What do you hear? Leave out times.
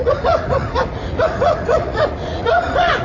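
A man laughing out loud in runs of short, quick 'ha' bursts, with brief pauses between the runs.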